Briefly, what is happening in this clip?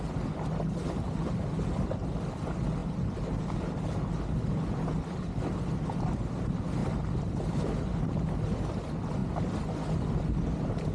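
Motorboat engine running steadily under way, with wind buffeting the microphone and water rushing past the hull.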